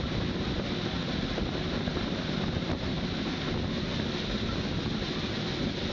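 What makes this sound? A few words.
steam locomotive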